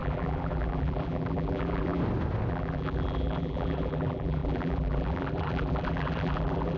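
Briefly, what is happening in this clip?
Wind rushing over the camera microphone on a scooter ridden at about 65–80 km/h, over the steady drone of the TVS Ntorq 125's single-cylinder engine.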